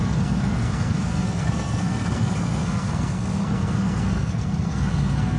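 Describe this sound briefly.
Bus engine running and tyre noise on the road, heard from inside the cabin while driving.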